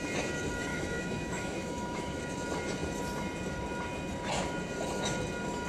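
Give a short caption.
Freight wagons of a long KiwiRail train rolling past, with a steady rumble and clatter of wheels on rail, a few sharp clicks as wheels cross the joints, and a steady high ringing tone throughout.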